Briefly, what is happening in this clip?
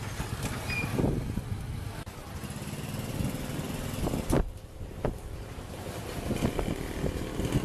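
A motor vehicle engine running, a low steady rumble.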